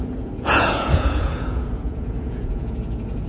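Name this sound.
sigh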